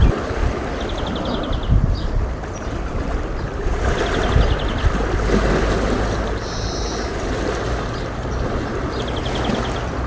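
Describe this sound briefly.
Wind rumbling on the microphone by a lake shore.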